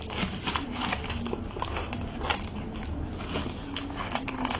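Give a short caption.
Plastic ribbon crinkling and rustling faintly in irregular little crackles as it is wound by hand around a bouquet's wire stem.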